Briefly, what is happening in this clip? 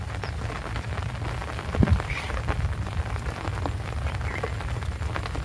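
Steady rain falling.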